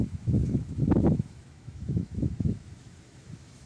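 Rice plants rustling and brushing against the phone's microphone as it is moved among the stalks, in several loud, low bursts, the strongest about a second in.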